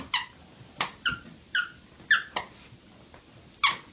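A run of short, high-pitched squeaks, about eight in four seconds, each falling quickly in pitch, from a golden retriever and a merle puppy tugging at a plush toy.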